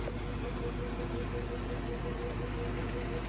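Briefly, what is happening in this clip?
Bulk feed tanker truck's engine running steadily, a continuous drone with a steady hum that does not change in pitch.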